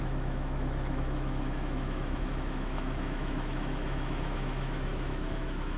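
An engine running steadily, a level drone with a low hum.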